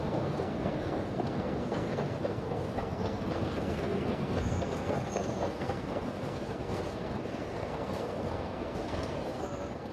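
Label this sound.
escalator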